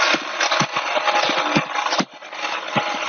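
Computer keyboard typing: a quick run of key clicks over a steady hiss.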